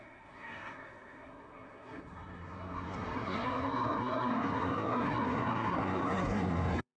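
2020 Audi RS6 Avant's twin-turbo 4.0-litre V8 engine running as the car approaches. It is faint at first, grows steadily louder from about two seconds in, and cuts off abruptly near the end.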